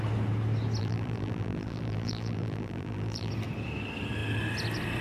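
Electric motor of a distant RC truck whining faintly, rising in pitch from about four seconds in as the truck speeds up, over a steady low hum. Short high chirps come about once a second.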